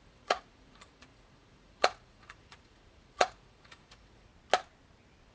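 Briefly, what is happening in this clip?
Daisy PowerLine 901 multi-pump air rifle being pumped.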